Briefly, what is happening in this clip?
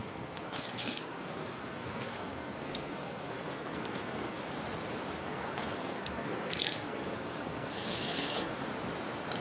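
Small plastic toy car's geared motor clicking and whirring as a hand pushes it back and forth over a hard surface.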